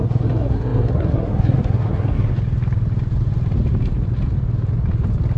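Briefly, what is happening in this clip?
Motorcycle engine running steadily under way, with wind on the microphone.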